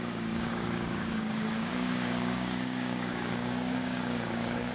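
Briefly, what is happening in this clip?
Chevrolet Duramax LB7 6.6-litre turbodiesel V8 held at steady high revs with heavy noise. After an abrupt cut it is heard from inside the cab, accelerating.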